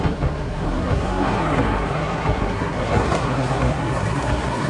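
1992 Jeep Wrangler YJ's engine running steadily while the Jeep drives a dirt trail, with scattered knocks and rattles over bumps.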